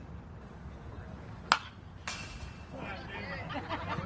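A single sharp pop of a pitched baseball into the catcher's mitt, the loudest sound, a little under two seconds in. Shouted voices follow.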